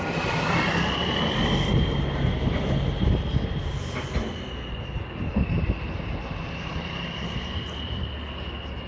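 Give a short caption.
Heavy tractor truck running slowly as it hauls a loaded multi-axle lowboy trailer, a low steady rumble.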